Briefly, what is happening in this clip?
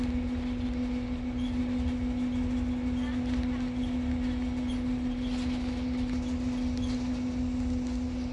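Cabin noise inside a running school bus: a low engine and road rumble under a constant steady hum.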